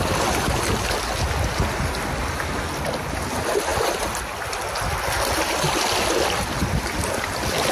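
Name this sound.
sea waves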